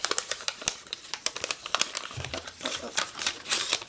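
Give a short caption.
A mailed package being unwrapped by hand.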